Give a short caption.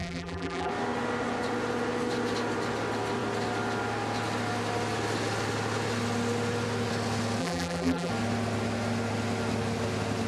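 Deutz-Fahr Gigant 400 self-propelled forage harvester running under load while chopping maize.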